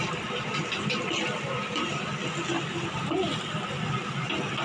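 A spoon scraping and knocking against a metal frying pan as grated coconut is stirred in it: about five separate short scrapes and taps over a steady low hiss.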